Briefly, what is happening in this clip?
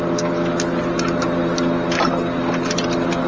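Scattered light metallic clicks and a few sharper clinks from hand tools and bolts being worked during axle reassembly, over a steady machine hum.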